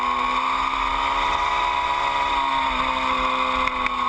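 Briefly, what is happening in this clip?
2008 Yamaha R6's inline-four engine running hard around a track, its pitch climbing under acceleration and dropping when the throttle is rolled off, several times over.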